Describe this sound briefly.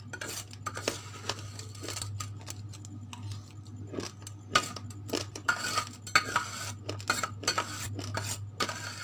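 Metal spoon scraping and clinking across a stainless steel plate as it gathers up scattered raw rice grains, in many quick irregular scrapes and clicks.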